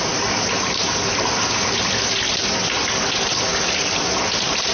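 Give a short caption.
Water running steadily, with scattered small drips and splashes.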